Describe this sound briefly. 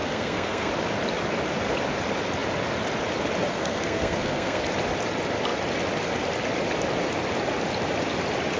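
Mountain torrent rushing steadily over rocks.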